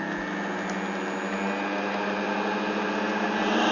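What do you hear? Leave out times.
Moulinex high-speed blender motor running while it grinds toasted bread into breadcrumbs.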